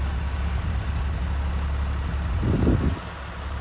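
John Deere 5405 tractor's diesel engine running with a steady low drone while pulling a rotavator through soil, with a short louder burst about three seconds in.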